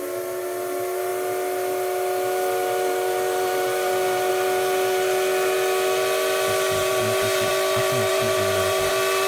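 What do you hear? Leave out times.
Steam locomotive chime whistle of JNR C11 325 sounding one long unbroken blast. Several tones sound together.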